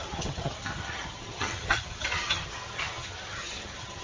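Mung bean pancakes (nokdujeon) and egg-battered jeon sizzling in oil on a flat griddle. A metal spatula scrapes and clicks against the griddle a few times.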